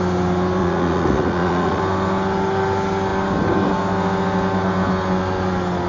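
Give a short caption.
Polaris Widetrak LX snowmobile engine running steadily as the sled cruises over snow.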